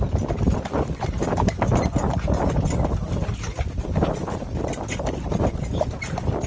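Hooves of a Gelderlander horse pulling a driving carriage, clip-clopping in a continuous run of knocks over a steady low rumble.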